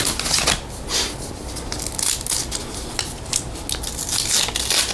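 Foil wrapper of a 1990-91 Upper Deck hockey card pack crinkling and tearing as it is handled and opened: a string of short, irregular crackles and rustles.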